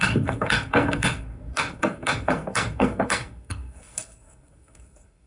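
Screwdriver work fastening metal-cased bridge rectifiers to a board: a run of sharp clicks and taps, about two or three a second, that stops about four seconds in.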